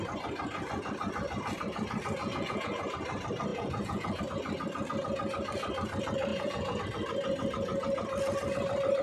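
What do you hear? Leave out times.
Small fishing boat's engine running steadily, with a fast, even firing rhythm and a steady drone.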